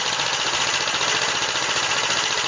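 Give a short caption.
Small gasoline engine on a homemade bandsaw mill running steadily, with a rattling mechanical clatter.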